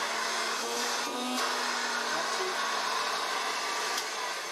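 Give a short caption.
Hoover Dustette Model 100 hand vacuum cleaner running steadily with a constant motor hum and rushing air: the freshly overhauled motor works.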